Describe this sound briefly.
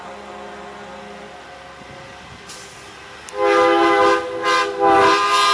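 Semi-truck air horn blown on a passing NASCAR hauler.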